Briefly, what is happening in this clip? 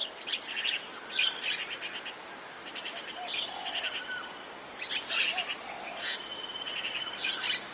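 Spotted dove cooing.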